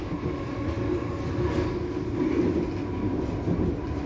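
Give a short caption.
Cabin sound of a moving Class 484 electric train, converted London Underground D78 stock: a motor whine slowly rising in pitch as it gathers speed, over a steady rumble and the clickety-clack of the wheels on the rail joints.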